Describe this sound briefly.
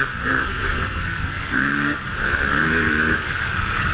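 KTM 250F dirt bike's four-stroke single-cylinder engine heard from the bike itself, its pitch rising and falling again and again as the rider opens the throttle and shifts through the mud.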